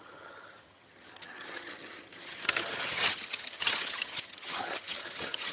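Dry twigs and leaf litter crackling and rustling, with many sharp snaps. It starts faintly about half a second in and turns loud and continuous from about two seconds in, as the undergrowth around the dead stag is disturbed.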